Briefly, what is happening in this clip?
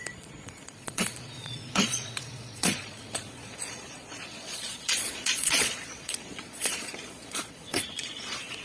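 A blade chopping into a thin green tree stem.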